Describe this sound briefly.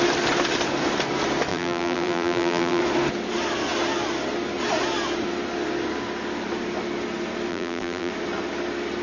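Forestry harvester working: its engine and hydraulics run with a steady hum.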